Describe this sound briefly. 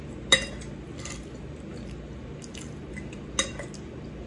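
A metal spoon clinking and scraping against dishware during a meal: a dozen or so sharp separate clinks.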